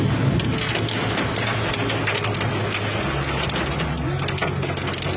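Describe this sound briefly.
Hail and heavy rain pelting a vehicle's windscreen and roof, heard from inside as a dense, fast patter of hard clicks over the roar of rain, with a low steady engine hum underneath.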